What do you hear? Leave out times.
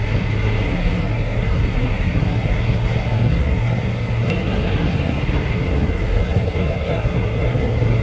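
Honda ST1300 Pan European's V4 engine running under way, its pitch shifting up and down with throttle and gears.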